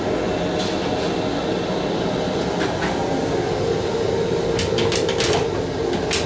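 Steady running noise and hum inside an M7 commuter railcar. From about four and a half seconds in, a quick run of sharp clicks and knocks as the toilet seat is handled.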